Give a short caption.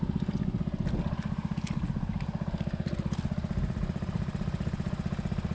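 A small engine running steadily at an even speed.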